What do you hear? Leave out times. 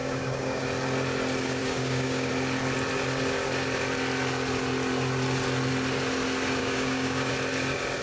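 A passenger boat's engine running with a steady hum over the rush of wind and churning water.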